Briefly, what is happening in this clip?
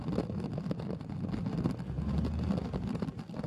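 Steady low rumble of wind and road noise on a camera riding a road bike up a slow climb, rising and falling in loudness.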